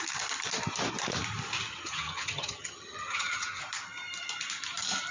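Plastic buttermilk pouch crinkling in the hand and being snipped open with scissors: a string of small crackles and clicks.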